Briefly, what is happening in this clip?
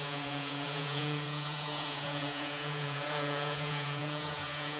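DeWalt 20V cordless random orbital sander running steadily with its pad pressed on a painted wooden stair tread, roughing up the paint. It is a continuous motor hum with a scrubbing hiss.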